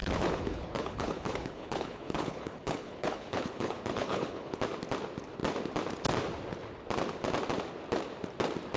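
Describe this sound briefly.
Aerial fireworks display.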